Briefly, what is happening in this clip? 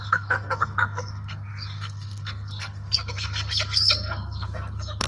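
Caged chukar partridges calling.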